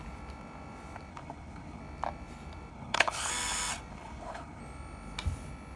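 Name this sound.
film camera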